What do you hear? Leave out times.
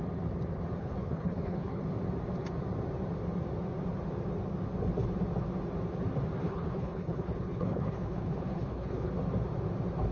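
Steady road and engine noise of a moving car, heard from inside the cabin.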